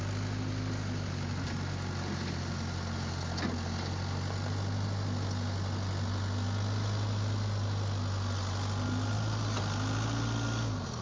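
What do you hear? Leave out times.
Case 580 Super H backhoe loader's diesel engine running as the machine scoops, lifts and dumps dirt with its front bucket. Its note sags in pitch and recovers several times as the machine takes load.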